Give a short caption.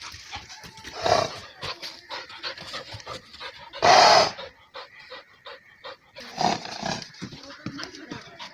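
Dog panting and huffing in short, irregular bursts.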